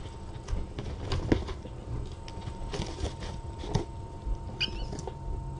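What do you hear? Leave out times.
Kittens playing: scattered soft thumps, scuffs and patter of small paws and toys on the pen floor.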